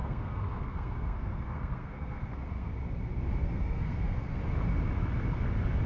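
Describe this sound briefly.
Car driving slowly on a brick-paved street: steady low tyre and road rumble with wind buffeting the microphone.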